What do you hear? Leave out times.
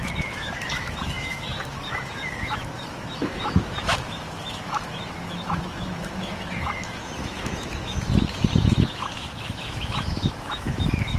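Mallard ducklings peeping: many short high peeps with a few sliding chirps among them.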